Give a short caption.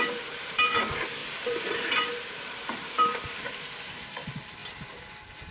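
Tomatoes and onions sizzling in oil in an aluminium pot while a metal spoon stirs them, sautéing the tomatoes until soft.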